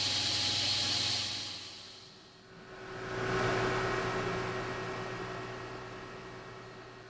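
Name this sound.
mist spray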